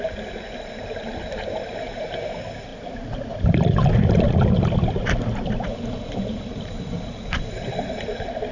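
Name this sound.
scuba bubbles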